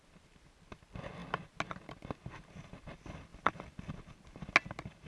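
Footsteps through long grass: irregular thumps and rustling, with a few sharper clicks.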